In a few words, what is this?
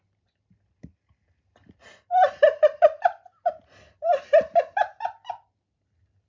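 laughter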